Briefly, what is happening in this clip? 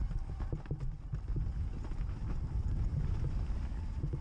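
Wind buffeting the microphone, with a low rumble and scattered knocks and rattles from a bike riding fast over a rough dirt trail.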